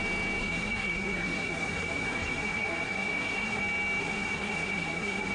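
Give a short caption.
Steady helicopter noise heard from aboard.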